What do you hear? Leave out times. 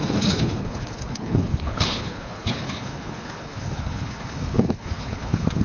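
Stunt scooter wheels rolling over concrete ramps, with many sharp clacks and knocks from landings and the deck hitting the surface, over wind on the microphone.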